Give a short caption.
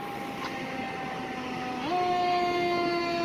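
Fire engine's air horns sounding in long held blasts, each slowly sliding down in pitch.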